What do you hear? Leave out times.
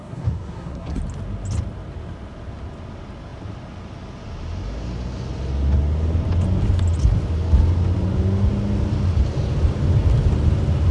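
Car interior noise.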